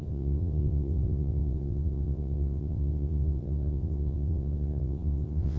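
Low, steady rumble of an idling vehicle engine, with a rushing hiss coming in near the end.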